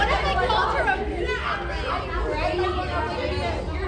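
Several young women chatting and talking over one another, with a steady low hum underneath.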